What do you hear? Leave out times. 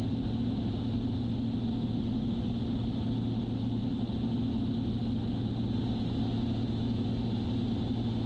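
Single-engine light aircraft's piston engine and propeller running at a steady cruise, a constant low drone heard inside the cockpit.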